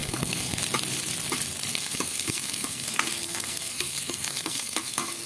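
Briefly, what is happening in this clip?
Sliced red onion and garlic sizzling in hot oil in a stainless steel pot, stirred with a metal spatula that clicks and scrapes against the pot.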